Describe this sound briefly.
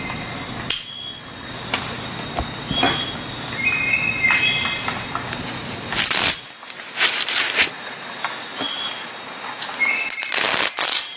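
Metal clicks and snaps of a Victorinox Rescue Tool's folding implements being worked open and shut, with a few sharp louder snaps as parts lock or spring closed.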